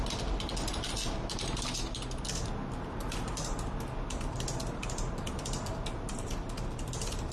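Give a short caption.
Fast typing on an Akko 3098S mechanical keyboard with TTC Speed Silver linear switches.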